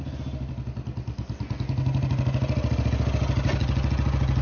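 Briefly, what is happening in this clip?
Motorcycle engine running with a regular pulsing beat, getting louder as the bike rides up.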